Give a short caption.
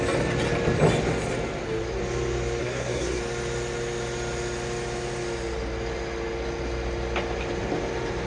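Liebherr R 936 tracked excavator working: diesel engine running under a steady hydraulic whine, with the clatter of its tracks as it travels and a few sharp clanks.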